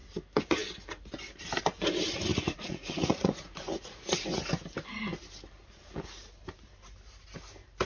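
Ribbon rustling and sliding over a cardboard gift box as it is pulled loose, with irregular scrapes and soft taps from handling the box.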